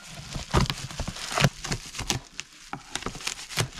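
Plastic bubble wrap crinkling and crackling as it is slit with a knife and pulled apart by hand, in irregular sharp crackles.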